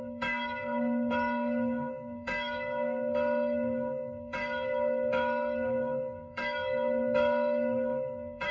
Ath, Belgique - Ostiches bell
The bell of the beautiful Ostiches village. This bell is a poor quality.